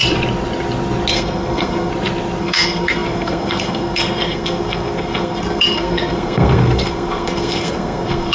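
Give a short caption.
Metal spoon clinking and scraping against a small glass bowl in scattered light clicks, over a steady faint hum.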